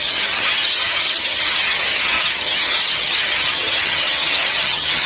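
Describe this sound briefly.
Maltese ground fireworks: the spark-spraying drivers on the spinning firework wheels hiss loudly and steadily.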